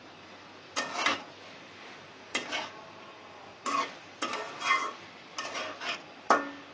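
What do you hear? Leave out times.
Metal spatula stirring a thick curry in a metal pan: a dozen or so scrapes and knocks of spatula on pan, some with a short ring.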